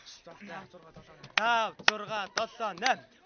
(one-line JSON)
{"title": "Hamlet-Rap at Zaisan, Ulaanbaatar, Mongolei - Hamlet", "date": "2013-09-08 16:29:00", "description": "Some Students rapping the famous Hamlet-monologue during the performance 'I am Hamlet'", "latitude": "47.88", "longitude": "106.92", "altitude": "1356", "timezone": "Asia/Ulaanbaatar"}